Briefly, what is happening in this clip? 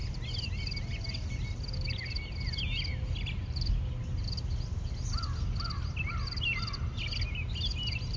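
Outdoor nature ambience: crickets keep up a steady, fast, high trill while many birds chirp in short falling calls, over a low steady rumble.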